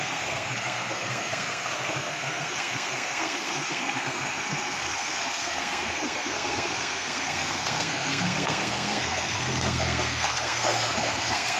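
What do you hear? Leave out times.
Steady rushing of a shallow river flowing over stones, with two brief low thumps.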